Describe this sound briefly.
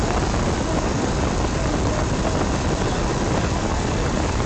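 Tour boat's engine running steadily, with wind buffeting the microphone.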